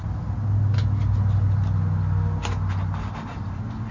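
Blue painter's tape pulled off the roll in a few short rips and wrapped around a glued-up wooden box as a clamp, over a steady low hum that is the loudest sound.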